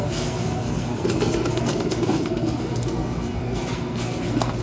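Steady low hum of café equipment with light clinks and scrapes of a spoon at a plastic frappe cup as cookie crumbs are topped on; a sharp knock at the very end.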